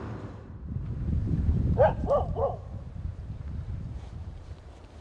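A boat's motor drones steadily with the sea around it, then stops short. Wind rumbles on the microphone, and three quick, short animal calls sound one after another.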